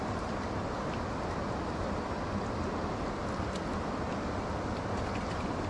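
Steady rush and rumble of fast-moving water in the spillway outflow below a dam.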